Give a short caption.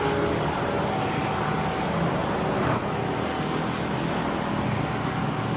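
Distant train approaching along the line.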